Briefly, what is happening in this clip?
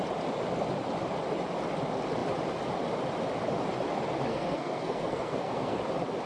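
Steady rush of water flowing through a small irrigation ditch, loud and close.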